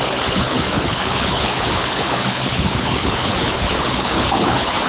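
Steady wind noise on the microphone, with a faint knock about four and a half seconds in.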